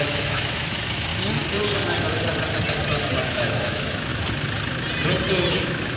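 A vehicle engine idling steadily under indistinct, quiet voices of several people talking.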